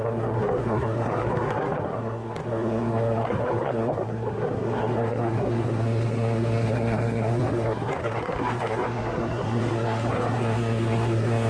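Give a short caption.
Small motorboat's engine running steadily at speed, a constant low hum.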